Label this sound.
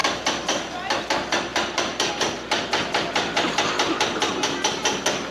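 hydraulic breaker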